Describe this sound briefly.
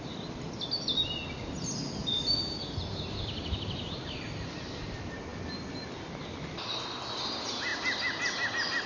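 Woodland birdsong: several small songbirds singing and calling.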